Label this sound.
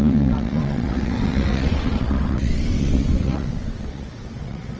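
wind noise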